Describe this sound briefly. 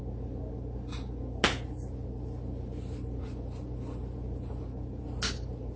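A few short, sharp plastic clicks from a seasoning jar being handled and opened.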